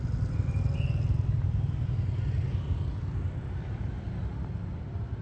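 Street traffic of many motorbikes running close by, a steady low rumble, with a brief high tone about a second in.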